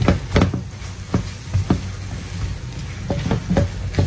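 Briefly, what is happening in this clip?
Food frying in a pan with a steady sizzle while a utensil stirs it, knocking and scraping against the pan.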